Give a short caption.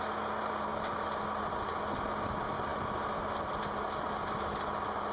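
Tractor diesel engine running steadily, heard close up from the tractor the camera is mounted on, with a constant low hum.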